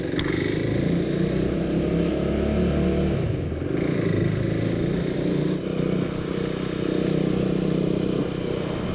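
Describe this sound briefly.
KTM Duke 390's single-cylinder engine running steadily at low revs, heard from on the motorcycle.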